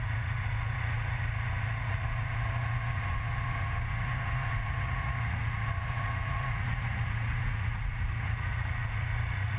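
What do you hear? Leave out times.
Triumph Trophy touring motorcycle's engine running at road speed, its note rising and falling slowly as the throttle eases on and off, under steady wind and road noise.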